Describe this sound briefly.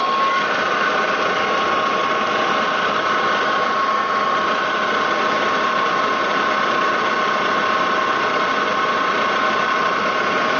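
Lodge and Shipley metal lathe running steadily with a constant whine, while a threading tool chamfers the corners of a steel hex-head bolt.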